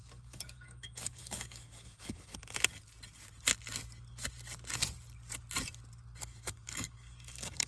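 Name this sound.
digging blade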